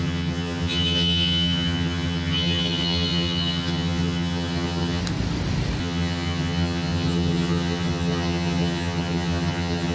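Steady low rumble of road traffic, with two flat-pitched vehicle horn toots, the first about half a second in and the second lasting about a second, shortly after.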